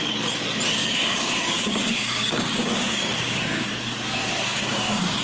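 Electric R/C monster trucks running on a concrete floor: a steady whir of small motors and tyres, with a couple of short knocks about two seconds in.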